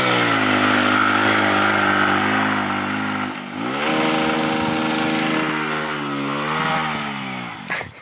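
Hero Splendor motorcycle's small single-cylinder four-stroke engine running hard in low gear through soft sand. It eases off briefly about three and a half seconds in, picks up again, then sags in pitch as the bike labours up a dune and cuts off suddenly near the end.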